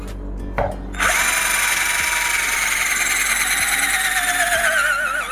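INGCO CDLI1211 12V cordless drill boring into a wall, after a brief trigger blip about half a second in. Its motor whine falls steadily in pitch as it bogs down under load, wavers near the end, then stops. The small 12 V drill is straining hard and drawing heavy battery power.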